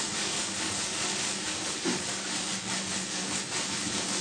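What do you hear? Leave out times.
Sand being sifted by hand through a wooden-framed sieve hung on ropes, shaken back and forth: a steady, rhythmic scraping of sand over the mesh.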